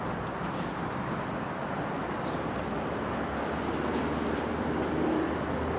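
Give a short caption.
Electric tram moving along street tracks at a stop, with a steady running noise and city traffic behind it.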